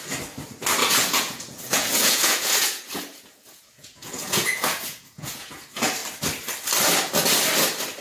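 Cardboard boxes and packing being handled and rustled in irregular bursts as parts are unpacked by hand, with the loudest bursts near the end.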